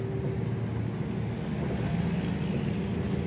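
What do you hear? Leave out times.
City bus heard from inside the cabin while driving: a steady engine drone over road noise.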